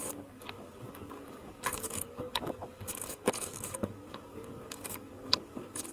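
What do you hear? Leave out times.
Scattered light clicks and taps of wooden popsicle sticks being handled and pressed into place on a glued craft roof, with a few soft scrapes.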